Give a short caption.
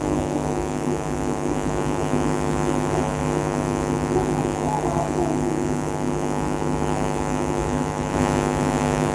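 Steady electrical mains hum with many evenly spaced overtones, unchanging throughout.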